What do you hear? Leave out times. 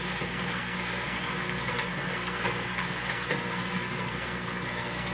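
Saltwater aquarium's circulation pump running steadily: a constant motor hum under the sound of moving water at the tank surface.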